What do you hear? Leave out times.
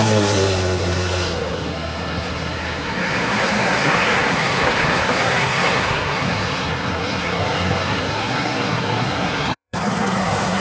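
Military convoy vehicles driving past close by: the low steady run of an eight-wheeled armoured vehicle's engine.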